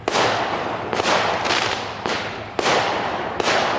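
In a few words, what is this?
fireworks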